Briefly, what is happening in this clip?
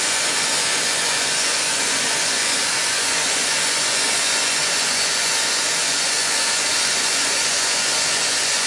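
Hand-held glassworking torch flame running with a steady hiss.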